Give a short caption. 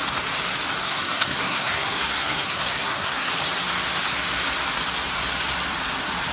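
Model passenger train running along the track.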